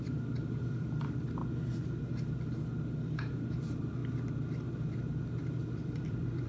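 Washing machine motor running with a steady low hum that cuts off suddenly near the end. A few faint clicks from a plastic collar being screwed onto a dumbbell handle.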